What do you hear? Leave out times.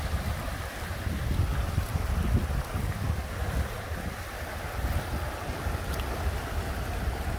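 Shallow river rushing over rocks and small rapids, a steady hiss, with wind buffeting the microphone as a low rumble.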